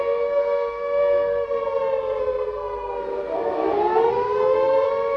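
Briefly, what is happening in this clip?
Air-raid siren wailing in two long cycles.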